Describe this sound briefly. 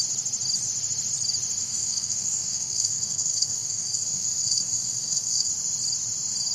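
Insects trilling steadily in a high-pitched chorus.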